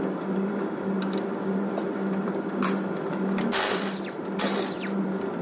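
Milwaukee cordless impact wrench undoing the 18 mm caliper carrier bolts on a Ford Ranger front brake, in short bursts of rapid hammering. The loudest burst comes about three and a half seconds in, with another just under a second later.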